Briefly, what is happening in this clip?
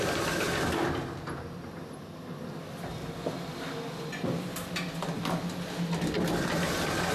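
Automatic doors of a 1985 Hopmann elevator.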